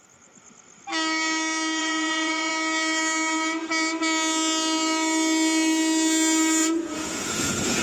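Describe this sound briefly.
Train horns and passing trains.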